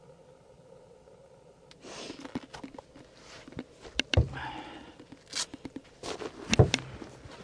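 A faint steady hum, then from about one and a half seconds in rustling and handling noise with scattered knocks and two heavy thumps, as a snow-caked boot is handled inside a truck bed under a soft topper.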